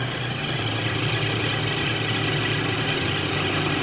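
Electric food processor running steadily at full speed, its motor hum and blade noise constant as it purées tofu, broccoli and seasonings into a pâté.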